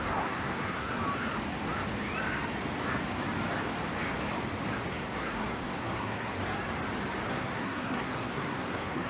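Steady rush of splashing water on a river rapids raft ride, with faint voices in the background.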